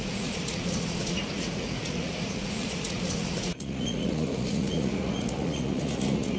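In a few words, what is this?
ambience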